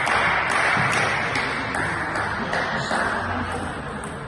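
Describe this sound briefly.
Spectators applauding a table tennis point.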